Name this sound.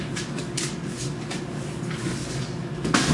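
turntable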